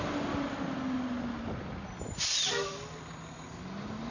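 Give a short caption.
Garbage truck's diesel engine running, its pitch rising in a long swell and falling back.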